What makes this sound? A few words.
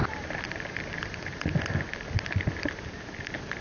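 motorcycle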